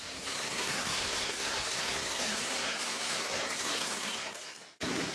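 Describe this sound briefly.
Fireworks crackling and hissing in a dense, steady wash, cut together from several clips.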